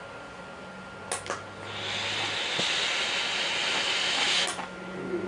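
A long draw on an e-cigarette with a Mutation X V1 dripping atomizer set to wide-open airflow: a couple of clicks, then about three seconds of steady hiss as the coil fires and air rushes through the atomizer, cut off by a sharp click.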